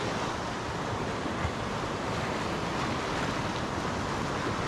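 Sea surf washing over a shallow reef and shoreline: a steady rush of breaking waves.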